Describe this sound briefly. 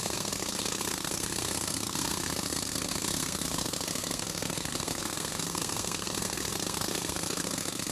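Pneumatic sand rammer hammering rapidly and without pause as it packs molding sand into the drag of a foundry flask.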